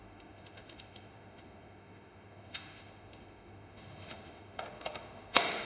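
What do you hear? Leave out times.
Handling clicks and knocks from an M4-style airsoft rifle and its box.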